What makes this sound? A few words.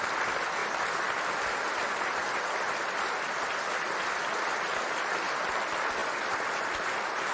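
applause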